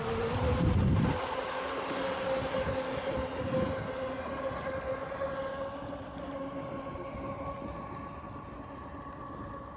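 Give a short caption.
Twin brushless electric motors of a 24S RC catamaran speedboat whining at high speed.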